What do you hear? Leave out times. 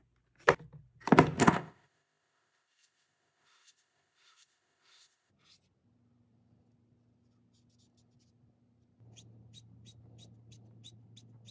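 Copic alcohol markers stroking across paper: light ticks and soft scratchy hiss as the colour is laid down.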